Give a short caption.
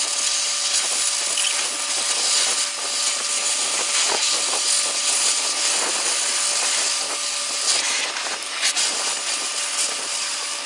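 Electric dog grooming clipper running with a comb attachment, a steady buzz with scattered small clicks as the blade moves through the dog's coat.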